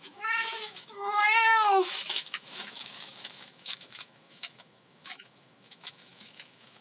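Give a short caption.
Domestic cat meowing.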